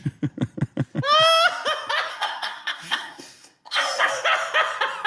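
Hearty male laughter: a quick run of short breathy laugh pulses, then high-pitched wavering laughter, a brief pause just under four seconds in, and another stretch of laughter.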